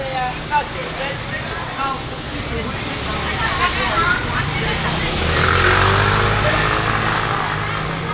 Walk through the market, The sound of the vendor, Traffic sound, sound of the birds